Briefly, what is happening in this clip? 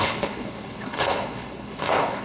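Kitchen knife chopping shallots on a cutting board.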